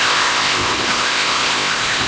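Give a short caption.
Automatic AAC block side plate washer and its electric motors running in a factory, a steady machine din with a low hum.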